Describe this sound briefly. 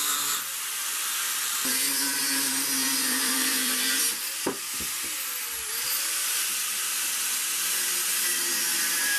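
Angle grinder with a cut-off wheel cutting steel plate.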